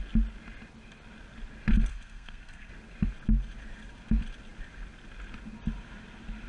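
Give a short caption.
Mountain bike descending a dirt freeride trail.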